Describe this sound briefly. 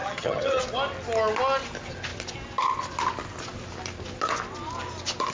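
Pickleball paddles hitting a hollow plastic ball during a doubles rally.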